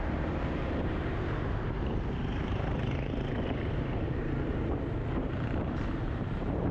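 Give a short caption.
Motorcycle underway on the road: a steady rush of wind on the microphone over the engine running.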